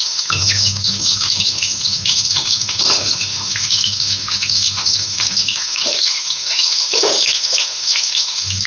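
Flattened jengkol (dogfruit) slices deep-frying in hot oil in a wok: a continuous crackling sizzle of many fine pops.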